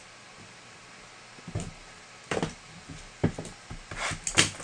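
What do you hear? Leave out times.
A cardboard trading-card hobby box being handled and opened by hand.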